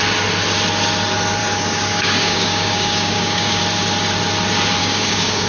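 Biomass sawdust briquette machine running steadily: the electric motor hums while the screw presses sawdust through the heated extrusion barrel and pushes out smoking briquette rods, with an even hiss over the hum.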